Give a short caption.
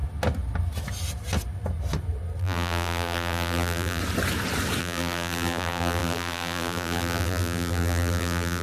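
A few light knocks as a wooden table board is handled.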